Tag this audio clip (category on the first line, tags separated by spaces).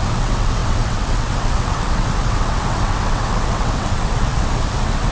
Soundscapes > Nature
alice-holt-forest meadow natural-soundscape nature phenological-recording raspberry-pi